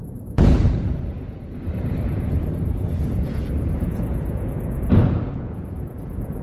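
Aerial firework shells bursting: two loud booms about four and a half seconds apart, each trailing off, with a low rumble continuing between them.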